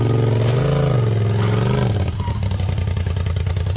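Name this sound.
UTV engine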